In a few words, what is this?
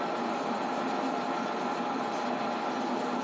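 lathe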